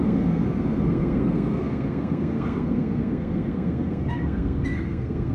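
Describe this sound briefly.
Seoul Metro 4000-series subway train running on the rails, a steady rumble from the wheels and running gear heard from inside the car, easing slightly.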